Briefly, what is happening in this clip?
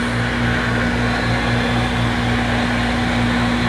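HO-scale model diesel locomotive running, its DCC sound decoder giving a steady diesel engine rumble with a low, evenly pulsing beat and a constant hum through its small speaker.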